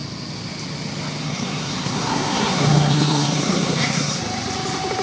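A motor vehicle passing by: a low engine hum that swells to its loudest about halfway through and then fades away.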